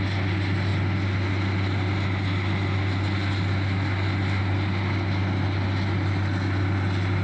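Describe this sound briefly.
Truck-mounted borewell drilling rig running steadily while drilling: a loud, constant deep hum under a broad rushing noise.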